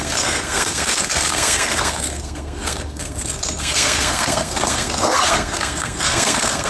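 Zipper being pulled along a travel backpack's compartment, with the faint rustle and scrape of the bag's fabric being handled.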